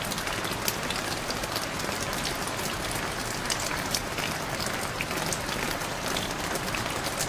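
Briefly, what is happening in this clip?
Steady rain: a dense, even hiss with many small drops pattering.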